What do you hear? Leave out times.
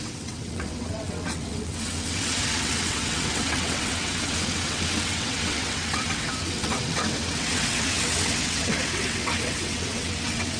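Offal sizzling on a flat steel griddle, with a metal spatula clicking and scraping against the plate.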